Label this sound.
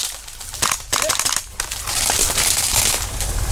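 brush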